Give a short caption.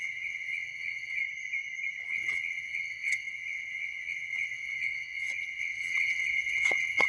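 Crickets calling in a steady, high-pitched, pulsing chorus, with scattered light clicks and knocks from bamboo and utensils being handled.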